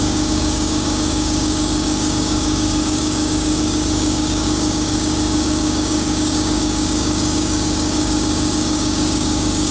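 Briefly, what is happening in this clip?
Glass bead blasting inside a sandblast cabinet: a steady hiss of compressed air and bead media hitting a steel speaker box, over a constant motor hum from the blasting setup. The air compressor is keeping up under full blasting.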